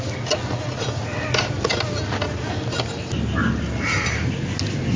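Mutton fat being sliced on an aruvamanai, the upright curved kitchen blade set in a wooden base, over a steel plate. The cutting gives a handful of sharp, scattered clicks and taps against a faint steady background.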